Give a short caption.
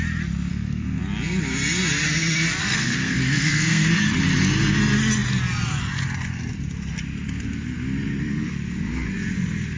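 Dirt bike engines revving up and down as the motocross bikes ride round a dirt track. At times more than one bike can be heard.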